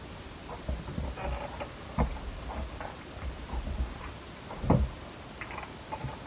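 Scattered small taps, clicks and paper rustles from paper cut-outs and craft tools being handled and pressed down on a cutting mat. There is a sharper knock about two seconds in and another just before five seconds.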